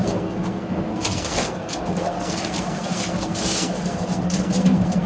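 Restaurant kitchen noise: a steady low hum from equipment, with short scraping and rustling sounds at irregular intervals.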